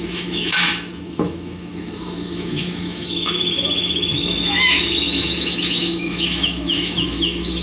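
Kitchen knife cutting chayote on the counter: one sharp knock about half a second in and a few softer clicks. Behind it a bird chirps high and trills rapidly, from about a third of the way in and again near the end.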